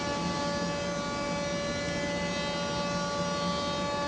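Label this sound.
ship horn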